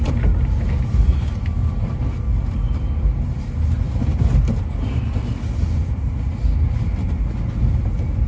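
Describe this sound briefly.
Cabin noise of a double-decker coach on the move: a steady low engine and road rumble, with scattered light knocks and rattles from the cabin.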